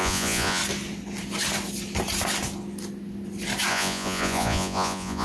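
Pages of a paperback picture book being flipped and turned by hand: soft, irregular paper rustles and flicks, over a faint steady hum.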